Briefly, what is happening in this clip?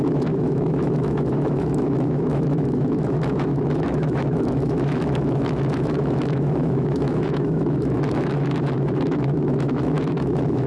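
Loud, steady rumble of wind and riding noise on the microphone of a bicycle-mounted camera while cycling along a paved path, with scattered small clicks and rattles.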